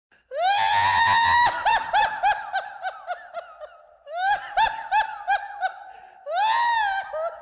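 High-pitched laughing voice in four bursts. The first two rise and then break into quick giggle-like pulses; the last two are single arched notes.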